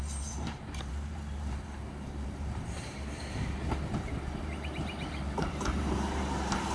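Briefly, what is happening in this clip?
A Melbourne B2-class articulated tram approaching and passing close by. Its wheels rumble on the rails, growing louder throughout.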